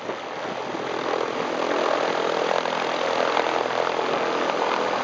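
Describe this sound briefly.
Zenith STOL CH 750 light aircraft's engine and propeller running at low power as it taxis.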